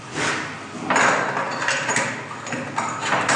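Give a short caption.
A rag being rubbed and pressed over a plastic bath waste fitting on the back of a bathtub.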